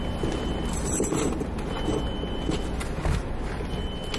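Car running, heard from inside the cabin as a steady low rumble, with a high steady beep sounding three times about two seconds apart. Two sharp knocks come about a second in and again about three seconds in.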